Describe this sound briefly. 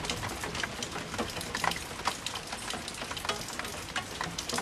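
Rain falling steadily in a thunderstorm, a dense crackly patter of drops.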